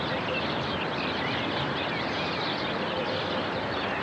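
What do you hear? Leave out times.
Outdoor rural ambience fading in from silence: many birds chirping and calling over a steady faint low hum.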